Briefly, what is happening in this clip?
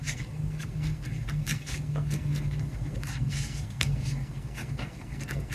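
Felt-tip Sharpie marker drawing short curved strokes on paper.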